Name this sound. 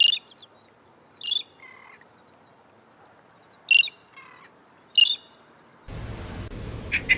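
lapwing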